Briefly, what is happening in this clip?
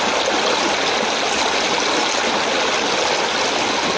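Creek water rushing steadily over a shallow sandstone ledge.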